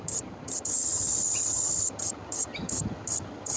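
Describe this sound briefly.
Australian cicada singing.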